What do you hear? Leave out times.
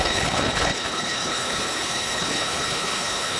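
Small electric motor and propeller of an ultra-micro Icon A5 RC plane, whining steadily in flight over a rush of wind noise, heard through the onboard camera's microphone.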